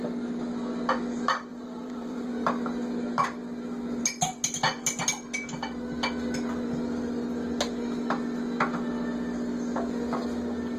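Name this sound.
dishes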